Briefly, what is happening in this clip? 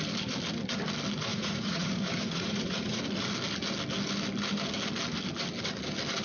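Thin plastic bag crinkling and rustling without a break as bait dough inside it is kneaded by hand, working the essence evenly into the base mix.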